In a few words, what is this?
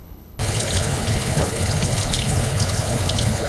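water tap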